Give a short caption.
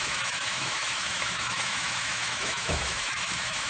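T-bone steaks in flour coating sizzling steadily in a deep pan.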